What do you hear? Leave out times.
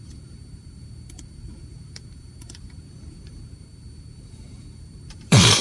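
A few faint, scattered light clicks.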